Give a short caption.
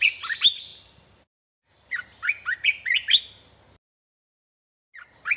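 Olive-winged bulbul singing: three bubbly phrases of quick rising notes separated by pauses, the last phrase shorter. A thin steady high tone sounds behind each phrase.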